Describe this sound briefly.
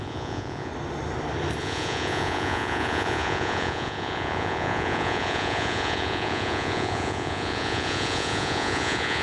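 Boeing 737 jet engines running at taxi power as the airliner taxis close past.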